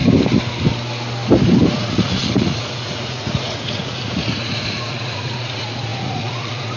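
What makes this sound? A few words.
transformer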